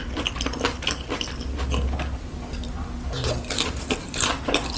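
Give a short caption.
Close-miked eating: a person chewing spicy noodles and fried chicken.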